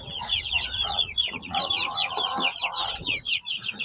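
Shamo chicks peeping continuously, a fast run of short, high, falling peeps, with faint low clucking beneath.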